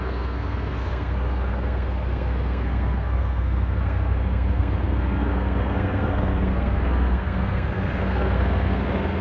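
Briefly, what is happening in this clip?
Black Hawk-type (H-60) military helicopter flying over.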